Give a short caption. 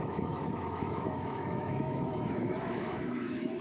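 Off-road 4x4 engine running steadily as the vehicle drives along a trail.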